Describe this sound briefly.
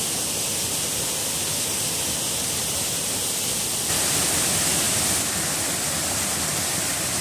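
Waterfall pouring onto rock, a steady rush of falling water.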